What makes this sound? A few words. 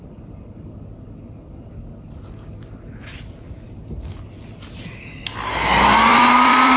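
blower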